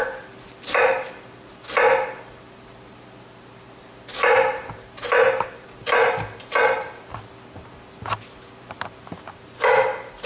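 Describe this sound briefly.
Chef's knife chopping an onion on a wooden end-grain cutting board.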